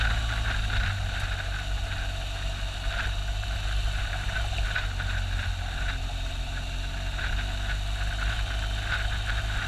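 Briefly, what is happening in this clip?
BMW R1200GS boxer-twin engine running at a steady pace while riding a gravel road, mixed with wind and road noise. Frequent short knocks come from the rough surface.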